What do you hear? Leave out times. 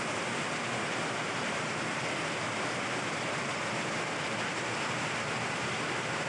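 Heavy rain pouring down in a steady, even rush that does not let up.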